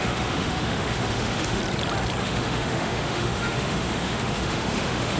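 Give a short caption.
Water running steadily over rocks into a shallow bird-bath pool, with house sparrows and European starlings splashing as they bathe. A few brief high chirps are heard over the water.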